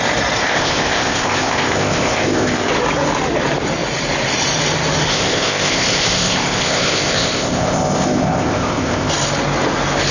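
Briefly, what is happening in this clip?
Halftrack driving along, its engine running under load with road and track noise, heard from the canvas-covered rear.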